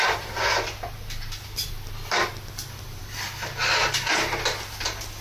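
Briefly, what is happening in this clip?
Handling noise from a refractor telescope and its mounting rings being moved about on a slatted folding table: a few sharp knocks and clicks.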